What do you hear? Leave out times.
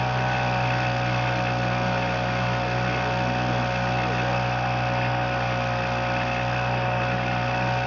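Small outboard motor on a dinghy running steadily under way.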